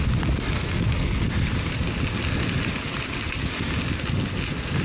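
Wind buffeting the microphone of a moving bicycle, a low rumble, with bicycle tyres crackling over gravel and dry fallen leaves on the trail.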